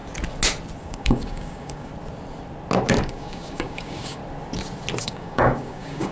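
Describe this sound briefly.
Jumbo felt-tip markers being capped, set down and picked up: about seven sharp plastic clicks and taps, some in quick pairs.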